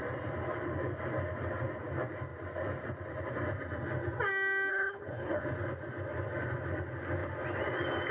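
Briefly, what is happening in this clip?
Onboard sound of a carrilana, a wooden gravity kart, running downhill at speed, heard through a TV speaker: a steady rattling rumble of its wheels on the asphalt.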